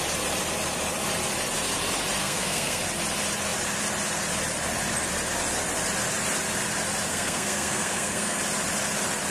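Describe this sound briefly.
Diesel engine of a farm machine running steadily.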